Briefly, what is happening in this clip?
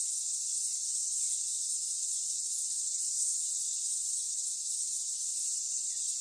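Cicadas singing: a continuous high-pitched buzzing drone that holds steady without a break.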